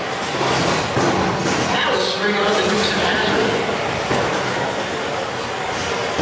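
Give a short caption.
Two 30-pound wedge combat robots driving on the arena floor: a steady rattling rumble of wheels and drive motors, with a few knocks, over the chatter of voices.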